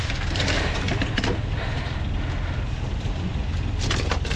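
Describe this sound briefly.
Steady low rumble from the sailboat's engine running out of gear, mixed with wind, under scattered knocks of fishing tackle being handled on the deck.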